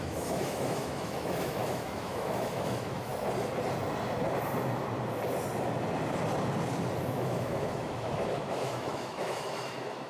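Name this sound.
freight train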